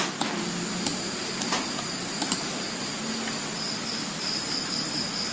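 A computer mouse clicking several times, single and in quick pairs, over a steady faint high-pitched background tone.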